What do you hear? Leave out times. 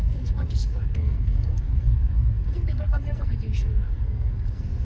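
Steady low rumble of a car driving on a rough dirt road, heard from inside the cabin.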